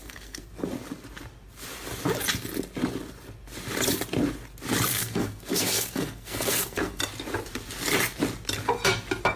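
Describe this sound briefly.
Slime being pressed, squeezed and kneaded by hand, giving off a dense run of irregular crackling and popping clicks.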